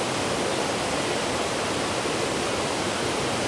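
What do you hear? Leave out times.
Steady rush of water from Iguazu Falls and the rapids above it, a dense unbroken roar of falling and racing water.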